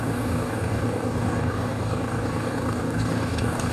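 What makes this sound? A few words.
tractor engine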